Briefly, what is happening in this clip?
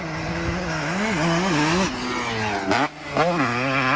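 Honda CR250 single-cylinder two-stroke motocross bike ridden on a dirt track, its engine note rising and falling again and again as the throttle opens and shuts.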